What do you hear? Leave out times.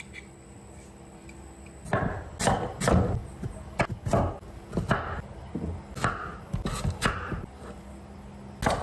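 Large kitchen knife chopping peeled taro and red onion on a thick wooden chopping board.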